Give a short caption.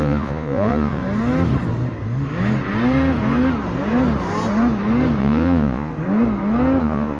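Ski-Doo Turbo R snowmobile's turbocharged two-stroke engine working up a steep snow slope, its pitch rising and falling over and over as the throttle is worked.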